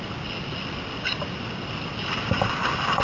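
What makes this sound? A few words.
sailboat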